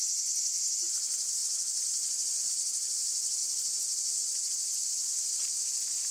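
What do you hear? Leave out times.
A steady, high-pitched chorus of insects, cricket-like, running throughout.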